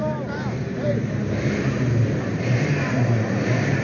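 Steady low drone of kart engines running, with a brief voice near the start.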